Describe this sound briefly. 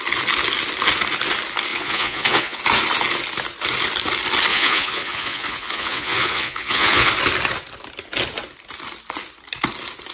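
Plastic packaging being handled and unwrapped: irregular crinkling and rustling with a few sharper snaps, as a wallet is taken out of its clear plastic bag.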